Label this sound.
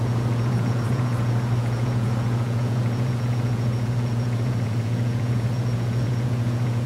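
hum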